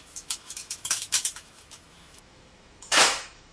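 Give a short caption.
Sharp clicks and light taps of a flash head and its fittings being handled and adjusted on a light stand.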